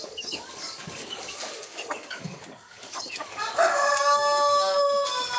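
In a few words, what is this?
rooster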